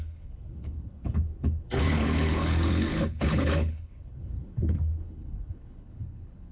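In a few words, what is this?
impact driver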